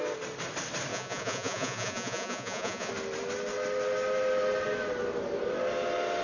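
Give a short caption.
Steam locomotive whistles blowing a series of long chords of several notes, the pitch shifting between blasts, over the hiss of escaping steam. A quick rhythmic chuffing runs under the first blasts.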